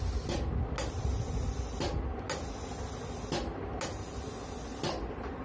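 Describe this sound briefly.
Flovell F01D12 electro-pneumatic glue dispenser cycling automatically on its interval timer.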